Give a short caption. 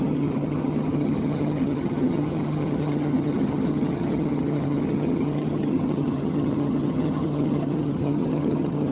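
Steady cabin noise of a Boeing 737-700 on approach, heard from inside the passenger cabin: its CFM56-7B jet engines and the rushing airflow make an unbroken low rumble with a faint thin high tone above it.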